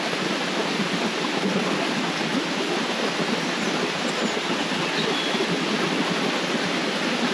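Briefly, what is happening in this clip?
River water flowing, a steady rushing with small irregular splashes and gurgles.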